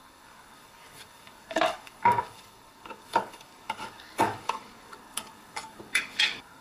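Metal paint tin being pried open with a flat tool: a string of sharp clicks and knocks as the lid is levered round its rim and lifted off.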